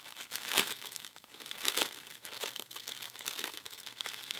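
Plastic packaging crinkling and rustling as an insole is handled and pulled from its wrapper, in irregular crackles with louder bursts about one and two seconds in.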